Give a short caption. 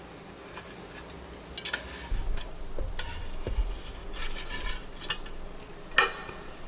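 A fork and metal spatula scraping and clinking against a foil-lined baking tray and a ceramic platter as a roasted fish head is lifted across. It starts with a single click.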